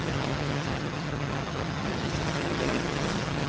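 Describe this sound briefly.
Hexacopter's electric motors and propellers droning in flight, heard through a keychain camera riding on the craft: a steady low hum over a hiss of rushing air.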